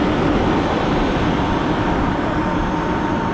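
Model jet turbine engine running: a steady rush with a thin high whine that slowly falls in pitch.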